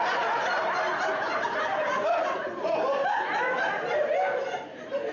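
An audience laughing and chuckling, many voices overlapping.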